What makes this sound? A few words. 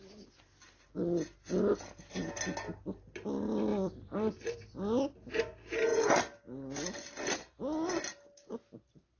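puppy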